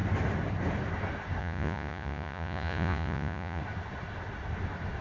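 Passenger train running at speed, heard from inside the carriage: a steady low rumble of the wheels on the track, a little louder in the first second or so.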